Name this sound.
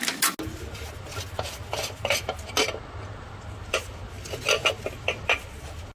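ratchet wrench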